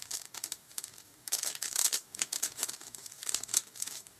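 Thin clear plastic packaging crinkling and rustling in the hands as the microfibre cleaning cloth is handled and unwrapped, in irregular crackles, loudest about one and a half seconds in.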